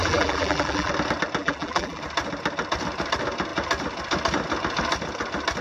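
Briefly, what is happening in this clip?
Brand-new 10 hp single-cylinder Yanmar-clone diesel engine running on its first start.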